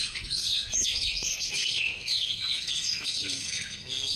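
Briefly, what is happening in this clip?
Several caged oriental magpie-robins (kacer) singing at once: a dense, unbroken tangle of varied whistles and chirps.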